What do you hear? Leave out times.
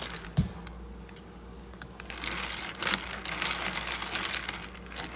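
Dry, crunchy cereal being crumbled and stirred by hand in a glass bowl.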